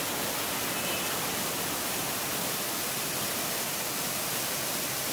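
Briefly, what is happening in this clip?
Waterfall roaring as it cascades over rocks, a loud steady rush of water.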